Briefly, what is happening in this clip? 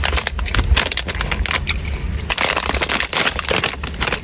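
Snack eaten close to the microphone.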